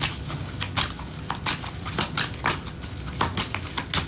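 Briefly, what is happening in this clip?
A deck of tarot cards being shuffled by hand.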